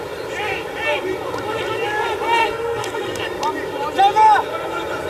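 Men's voices shouting and calling out on a football pitch, in short separate calls, with louder shouts about four seconds in and again near the end.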